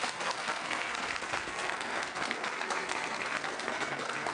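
Studio audience applauding steadily: many hands clapping at once.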